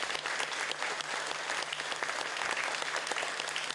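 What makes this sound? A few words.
audience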